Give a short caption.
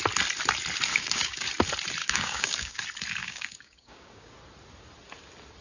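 A steady stream of water poured from above, running down the bark of a tree trunk and splattering onto loose dirt at its base.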